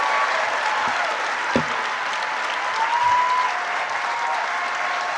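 A large audience applauding steadily, with one dull thump about one and a half seconds in.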